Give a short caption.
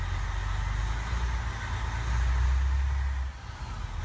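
A military truck's diesel engine just started with the key and running with a steady low rumble.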